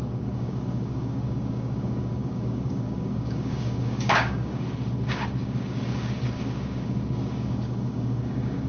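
A steady low hum, with two short rustles about halfway through, a second apart, the first louder.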